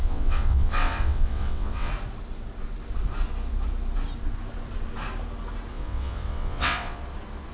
roder, barn yard, milk charn
At a barn yard. A short recording of the sound of milk charns in the cow shed. Unfortunately some wind blows and a car passing by.
Roder, Bauernhof, Milchkannen
Auf einem Bauernhof. Eine kurze Aufnahme von dem Geräusch von Milchkannen in einem Kuhstall. Leider bläst ein frischer Wind und ein Auto fährt vorbei.
Roder, basse-cour, bidon à lait
Dans une basse-cour. Un court enregistrement du son des bidons à lait dans l’étable à vaches. Malheureusement, le vent souffle et une voiture passe.
Luxembourg